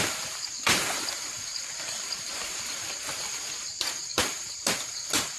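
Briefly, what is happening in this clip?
Steady high-pitched insect chorus.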